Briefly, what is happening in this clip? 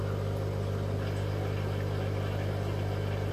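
Steady low electric hum of an aquarium air pump driving the tank's sponge filter.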